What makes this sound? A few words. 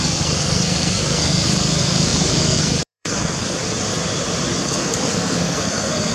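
ambient noise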